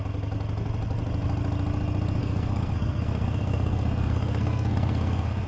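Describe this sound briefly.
Motorcycle engine running under way, heard from the bike.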